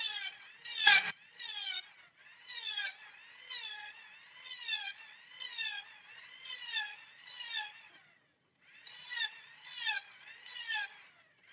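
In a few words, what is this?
electric planer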